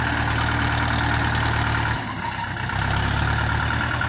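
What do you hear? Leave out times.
Mahindra 575 DI tractor's four-cylinder diesel engine working hard, pulling a loaded trailer through sand.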